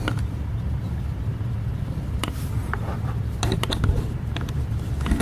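A few scattered light clicks and taps, several bunched together in the middle and again near the end, over a steady low hum.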